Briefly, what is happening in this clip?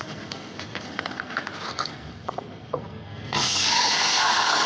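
Manual toothbrush scrubbing teeth, a soft scratchy rubbing with a few light clicks.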